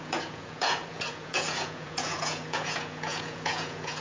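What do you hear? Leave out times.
A spatula scraping and stirring a spice masala in a kadhai as it fries with a sizzle, in irregular scrapes and knocks against the pan. The masala is being bhuna, fried down until it is cooked through.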